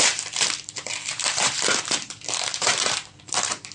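Small clear plastic bags of diamond-painting drills being handled, crinkling in irregular bursts that thin out near the end.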